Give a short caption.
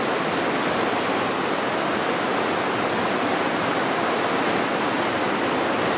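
Loud, steady rush of fast-flowing river water: the Aare running through its gorge.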